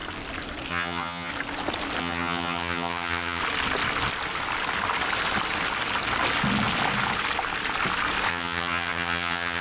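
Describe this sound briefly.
Chicken frying in hot oil.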